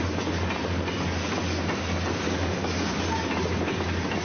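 Union Pacific diesel freight locomotives passing with their train, the engines giving a low throb that pulses about twice a second over a steady rumble.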